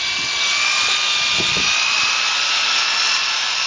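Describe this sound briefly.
Power drill spinning an 800-grit sanding disc from a 3M headlight restoration kit against a plastic headlight lens: a steady motor whine over the rub of the sandpaper, its pitch drifting as the drill's speed changes.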